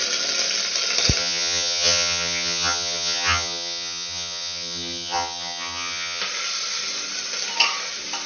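Chopped onion sizzling in hot mustard oil, loud at first and slowly easing off. A metal spoon scrapes and clicks against the pot now and then as the onion is stirred.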